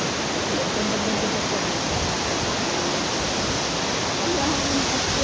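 Steady rushing roar of a waterfall, with faint voices underneath.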